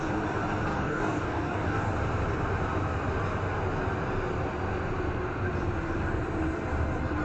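MTR M-train electric multiple unit running through a tunnel, heard from inside the car: a loud, steady rumble of wheels on rail with a faint whine underneath.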